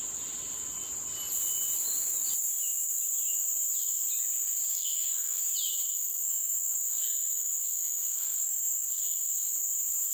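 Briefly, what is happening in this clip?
Chorus of forest insects.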